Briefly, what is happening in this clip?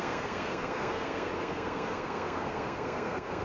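Steady rush of wind and road noise from a Yamaha X-City 250 scooter riding at speed through rain, its tyres running on wet tarmac.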